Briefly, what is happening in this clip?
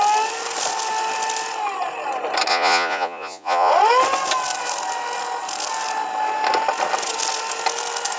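Excavator with a brush mower attachment running: a whining tone that wavers up and down in pitch, with repeated bursts of hiss.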